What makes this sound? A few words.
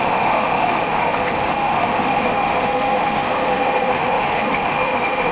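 CNC lathe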